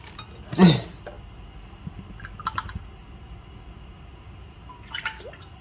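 Cooking oil poured from a plastic bottle into a glass measuring cup and then into a pot, with faint trickling and dripping and a few light clicks of bottle and cup. A brief pitched sound stands out about half a second in.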